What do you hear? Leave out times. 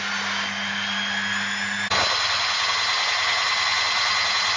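Room tone in a small cabin: a steady low electrical hum under a faint hiss.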